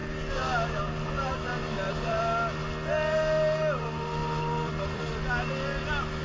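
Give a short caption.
Motorboat engine running at a steady, even drone under way.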